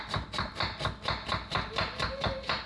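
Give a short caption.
Knife chopping a red onion on a wooden cutting board.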